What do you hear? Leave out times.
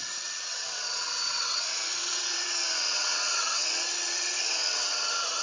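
Power drill running at high speed, boring spawn holes into an oak log to inoculate it with shiitake. The whine sags in pitch and recovers several times as the bit bites into the wood.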